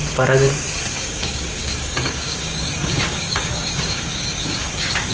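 Night insects chirping steadily in a fast, even, high-pitched pulse, with a few faint light taps.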